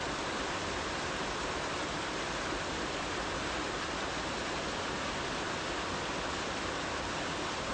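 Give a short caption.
Fast mountain headwater stream rushing over rocks: a loud, steady hiss of water with no break.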